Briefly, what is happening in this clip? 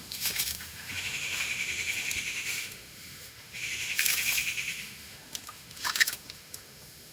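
Shallow muddy water splashing and trickling in a small dug hole in the mud.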